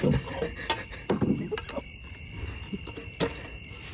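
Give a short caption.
Night insects chirring steadily, with scattered knocks and thumps.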